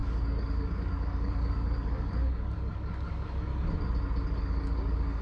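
Charter boat's engine idling with a steady low drone.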